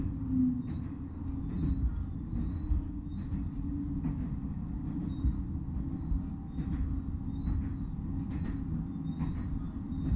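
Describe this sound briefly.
Diesel railcar heard from inside the cabin: the engine runs steadily under power with a low drone that shifts pitch a couple of times.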